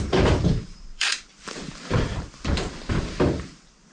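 Handling noise from a smartphone in a flip case: a sharp click about half a second in and a few duller knocks, then quiet near the end.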